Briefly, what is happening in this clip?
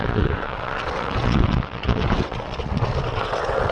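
Wind rushing over the microphone and tyre rumble while a Onewheel Pint electric board rides a dirt trail.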